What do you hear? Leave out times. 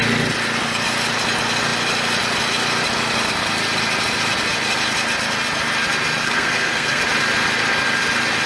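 Snowblower's single-cylinder gas engine running steadily at about 3,200 rpm while it warms up.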